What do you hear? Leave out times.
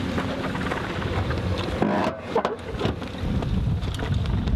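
Wind buffeting the microphone outdoors: a loud, ragged low rumble.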